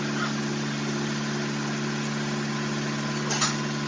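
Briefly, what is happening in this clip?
Steady low hum of an idling engine under the hiss of an oxy-acetylene brazing torch flame on a radiator tank.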